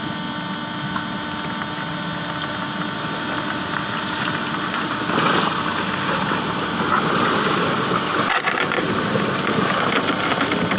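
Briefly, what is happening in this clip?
Steady electrical hum with hiss from the recording.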